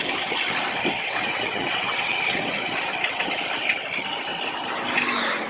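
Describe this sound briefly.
Small engines running on the move.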